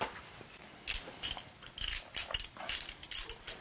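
Irregular light clicks, a few per second, as a small metal brain-teaser puzzle is handled and its pieces knock together.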